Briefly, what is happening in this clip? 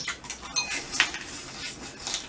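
Eating sounds: chopsticks clicking and tapping against a metal pan of spicy braised chicken, with chewing, in many short scattered clicks and a few sharper knocks.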